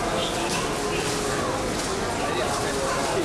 Nova Gorica, Slovenija, Kulandija - Avtomati